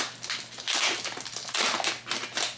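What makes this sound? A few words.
foil wrapper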